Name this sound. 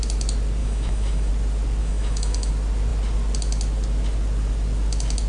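computer mouse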